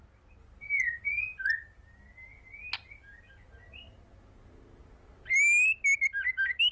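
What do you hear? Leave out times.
Female white-rumped shama singing in a cage.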